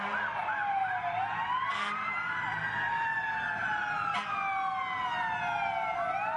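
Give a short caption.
Several fire truck sirens sounding at once as fire engines drive past, slow rising-and-falling wails overlapping one another.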